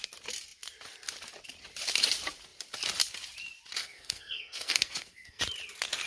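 Footsteps crunching and crackling through dry bamboo leaf litter and fallen canes, with stems brushing past, in an irregular walking rhythm. A few short bird calls sound in the background.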